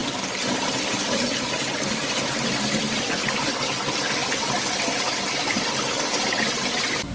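Steady rush of water in a live-fish holding tank, the aerated, circulating water running continuously; it cuts off suddenly about seven seconds in.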